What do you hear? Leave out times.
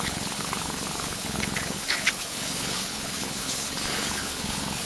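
Persian cat purring steadily while being scratched about the head and chin, with a few brief rustles as the fingers rub through its fur.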